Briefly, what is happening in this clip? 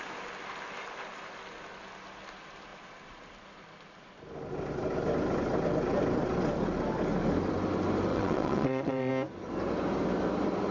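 Volvo lorry's diesel engine pulling past with a laden low-loader trailer, its sound swelling as it nears and fading away.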